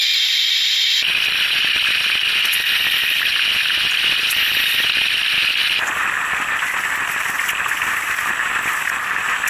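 Drill press drilling holes in an aluminium T-track extrusion: a steady hissing whir of the spinning bit cutting the metal. It changes abruptly about a second in and again about six seconds in, and is quieter after the second change.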